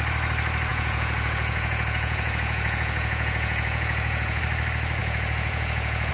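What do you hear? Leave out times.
Boat engine running steadily, a constant low hum heard on board.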